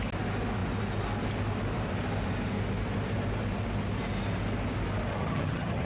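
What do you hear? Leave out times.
Steady, loud mechanical drone with a constant low hum. A few brief, high clinks sound over it now and then.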